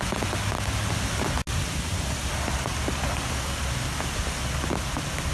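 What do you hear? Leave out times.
Steady rain falling, with scattered close drops ticking and a low rumble underneath.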